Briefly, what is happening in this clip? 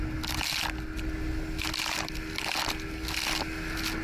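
Inflatable banana boat towed at speed over choppy sea: the towing speedboat's engine gives a steady hum under rushing water and wind.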